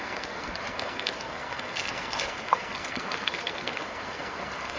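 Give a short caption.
Steady rush of a flowing river.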